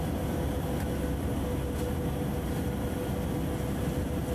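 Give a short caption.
Steady cabin roar inside an Airbus A319 airliner climbing after takeoff: engine and airflow noise, with a faint steady hum-like tone running through it.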